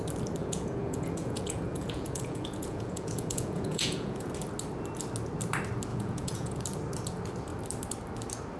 Charleroi, Belgium - Rain in an abandoned factory
Into an abandoned factory, its smelling very bad the ammonia and benzol products. Its raining, landscape is very sad. Far away a siren reverberates.